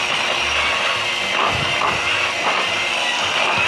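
Handheld electric mixer running steadily with a high motor whine, its beaters working two sticks of softened butter in a glass bowl, with a few short clicks along the way.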